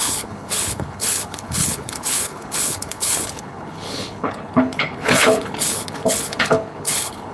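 Aerosol can of polycarbonate spray paint hissing in short repeated bursts, about two a second, as light passes lay a thin coat on the inside of a Lexan RC car shell.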